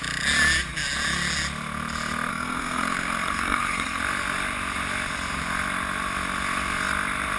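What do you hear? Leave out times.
Dirt bike engine heard from the bike itself, revving up and down over a rough trail.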